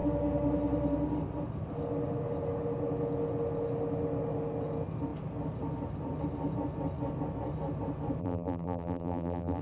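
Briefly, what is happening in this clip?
MAN SL202 CNG city bus running under way, a steady engine and drivetrain note.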